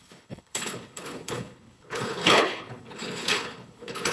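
Toothed rubber drive belt of a Harley-Davidson touring bike rubbing and scraping against its pulley as it is worked into place by hand, in several irregular bursts, loudest about halfway through.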